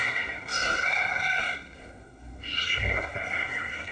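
A young tabby kitten meowing: three drawn-out meows of about a second each, the calls of a lone kitten searching for company.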